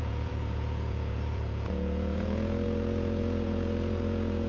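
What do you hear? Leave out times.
Side-by-side UTV engine running hard.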